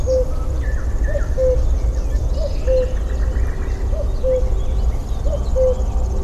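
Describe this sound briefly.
Spring dawn chorus of wild birds: assorted small birds chirping and singing.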